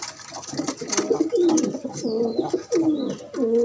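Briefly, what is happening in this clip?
Domestic pigeons cooing over and over, several birds overlapping in low, rolling calls.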